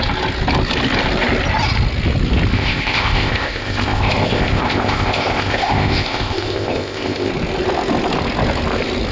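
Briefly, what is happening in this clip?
Mountain bike riding down a rough gravel and rock trail: tyres crunching over loose stones, with constant rattling of the chain and frame over the bumps and a low rumble throughout.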